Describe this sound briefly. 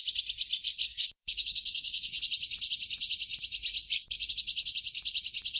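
Cucak jenggot (grey-cheeked bulbul) singing a high, very rapid chattering trill that runs on almost without stopping, with a few short breaks.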